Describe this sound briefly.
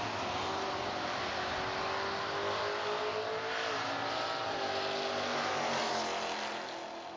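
Drag race car engines running loud, their pitch shifting up and down.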